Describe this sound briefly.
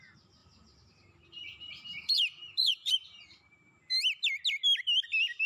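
Oriental magpie-robin singing loudly in repeated short bursts of rapid, high notes with brief pauses between phrases.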